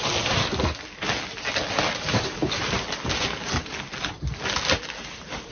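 Plastic packaging crinkling and rustling as a piece of clothing is pulled out of it and handled, an uneven run of crackles.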